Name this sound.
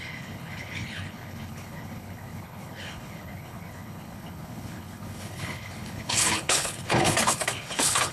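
tools handling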